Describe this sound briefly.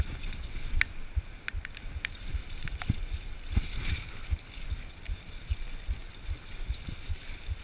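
Kona full-suspension mountain bike ridden fast down a dirt forest trail: wind buffeting the camera microphone over the rumble of the tyres, with irregular rattles and knocks as the bike rolls over bumps and roots, and a few sharp clicks.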